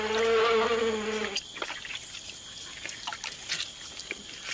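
A fly hovering close by, its wings making a steady low buzz that cuts off suddenly about one and a half seconds in. Faint scattered clicks and ticks follow.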